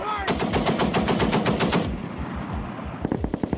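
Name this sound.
machine gun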